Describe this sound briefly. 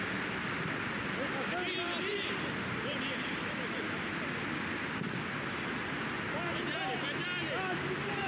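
Pitch ambience of a football match: players shouting and calling to each other over a steady background hiss.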